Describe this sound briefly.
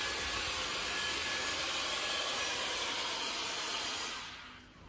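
Handheld battery-powered vacuum suction tool for LED display modules.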